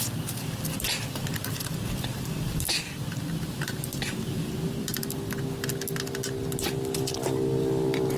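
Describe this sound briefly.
Hand tools clicking and tapping against the parts of a Honda XL250 engine's crankcase and gearing as it is taken apart: a run of sharp, irregular metal clicks.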